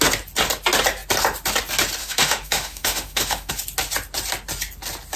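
A deck of oracle cards being shuffled by hand: a quick, irregular run of light card clicks and slaps, several a second.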